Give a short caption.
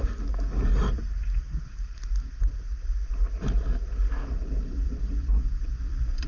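Muffled underwater sound of a freediver swimming through waterweed.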